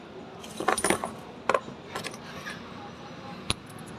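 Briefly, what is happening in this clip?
Taiwanese dollar coins clinking as a hand sets them down and slides them together on a cardboard-covered counter: a string of separate clinks.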